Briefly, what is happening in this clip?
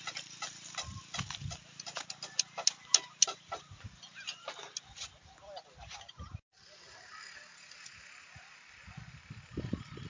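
Outdoor ambience of indistinct distant voices, with scattered clicks and rustles from handling close to the microphone.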